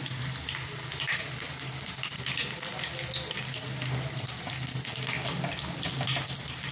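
Noodle-coated potato pakoras shallow-frying in oil on low heat: a steady sizzle with scattered small pops and crackles, over a low steady hum.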